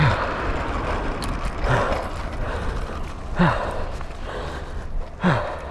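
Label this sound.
breathing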